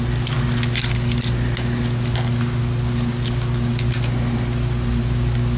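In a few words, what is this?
handling clicks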